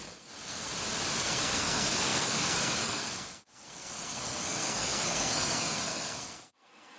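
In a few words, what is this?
waterfall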